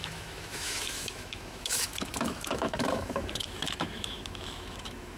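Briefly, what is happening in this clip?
A 2007 Chevrolet Silverado's 5.3-litre Vortec V8 idling steadily, heard from inside the cab.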